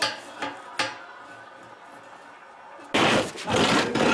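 A few faint clicks of metal being handled. About three seconds in, loud irregular clattering and scraping of steel box section being shifted across a steel workbench.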